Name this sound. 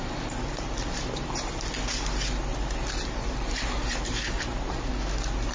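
spoon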